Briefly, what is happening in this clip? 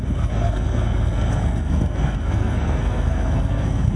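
Steady low rumble of the river cruise ship Ryleyev's engines as it manoeuvres, with wind buffeting the microphone.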